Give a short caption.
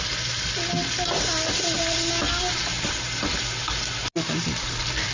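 Diced tomato, onion, garlic and leek sizzling in hot oil in an enamel pot while a wooden utensil stirs them, with light scrapes and taps against the pot.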